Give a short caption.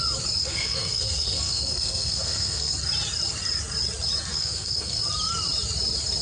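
Grassland ambience: insects trilling in a steady high pulsing drone.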